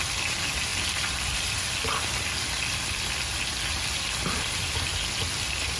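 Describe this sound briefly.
Steaks and diced onions sizzling steadily in a hot frying pan, with a fork and spoon scraping and clicking against the pan as the onions are stirred around the meat.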